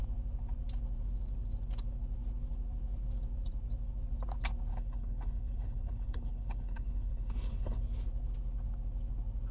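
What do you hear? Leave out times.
Scattered small clicks and taps of hands handling the wiring, connectors and plastic parts of a radio-controlled truck, with a few louder clicks at irregular moments over a steady low hum.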